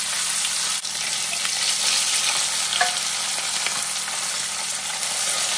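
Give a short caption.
Sea bass frying in hot oil in a cast iron wok.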